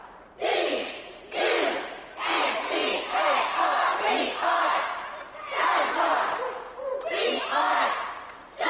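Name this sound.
cheerleaders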